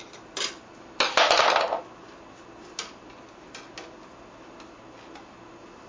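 Steel wire guard of a 1942 Westinghouse desk fan being worked loose and pulled off. Metal wires click, then rattle in a loud clatter lasting under a second about a second in, followed by a few lighter clicks.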